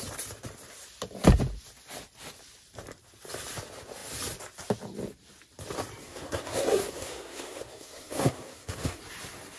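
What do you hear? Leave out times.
Camping gear being unpacked by hand: nylon stuff sacks and dry bags rustling and being set down on a wooden sleeping platform, with a few louder thumps.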